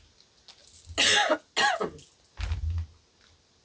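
A woman coughing twice in quick succession about a second in, followed by a softer, lower sound.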